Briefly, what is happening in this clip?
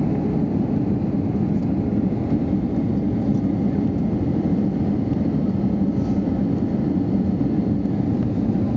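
Steady roar of engine and airflow in the cabin of an Airbus A320-232, whose IAE V2500 turbofans run at reduced power on the descent for landing.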